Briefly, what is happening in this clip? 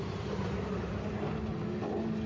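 4x4 SUV engines revving hard as the trucks slide through deep sand, the engine pitch rising and falling over and over, over a rushing hiss of spraying sand.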